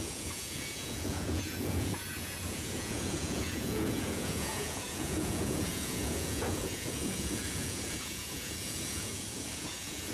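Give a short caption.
Freight cars of a passing mixed freight train rolling by at trackside: steady noise of steel wheels on rail with a high hiss and some wheel squeal.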